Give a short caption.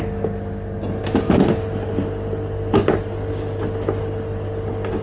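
Scattered light clicks and knocks of plastic containers and a jar being handled.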